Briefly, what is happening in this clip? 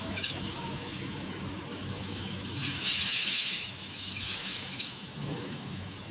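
Semi-automatic capsule filling machine running.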